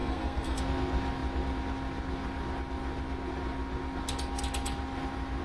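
Steady ship engine-room machinery hum, with light metallic clicks of a spanner on the inspection door's bolts: a pair about half a second in and a quick run of about five about four seconds in.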